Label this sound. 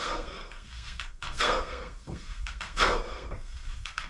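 breathing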